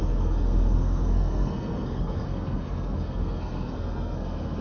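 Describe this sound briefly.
Steady low rumble of a car's engine and tyres on the road, heard from inside the moving car's cabin.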